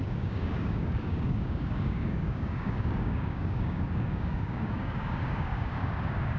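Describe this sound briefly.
Steam-hauled passenger train rolling away along the track, a steady rumble from the locomotive and carriages, with wind on the microphone.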